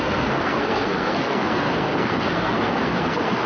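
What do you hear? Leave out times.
A small rocky stream flowing over stones and shallow riffles: a steady rush of water with no breaks.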